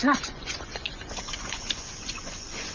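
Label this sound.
animal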